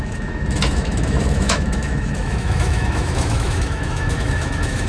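Steady low rumble of a moving Amtrak Metroliner cab car heard from inside the car, with two sharp clicks close together about a second in.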